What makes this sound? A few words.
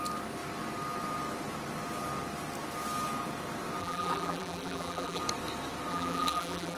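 beeping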